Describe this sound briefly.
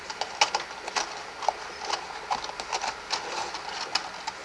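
Light, irregular clicks and rustles of thin cardstock being handled and pressed together.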